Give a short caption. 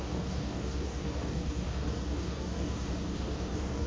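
Cummins Westport ISL G natural-gas six-cylinder engine of an Orion VII transit bus idling steadily, heard from inside the passenger cabin.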